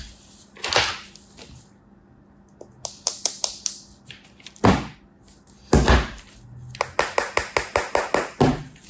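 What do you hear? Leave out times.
Plastic toy sand molds being handled, tapped with fingernails and lifted off kinetic sand shapes: sharp clicks and knocks in irregular bursts, some in quick rattling runs of taps.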